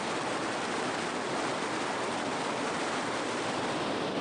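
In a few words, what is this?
river rapids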